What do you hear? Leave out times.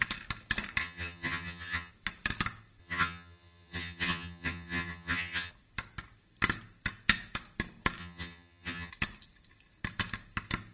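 Woven hand fan flapped rapidly to fan the charcoal of a corn-roasting brazier: a fast, uneven clatter of clicks and swishes in clusters, without a break.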